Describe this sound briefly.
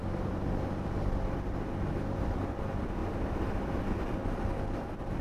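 Motorcycle engine running steadily at road speed, with wind rushing over the rider's camera microphone.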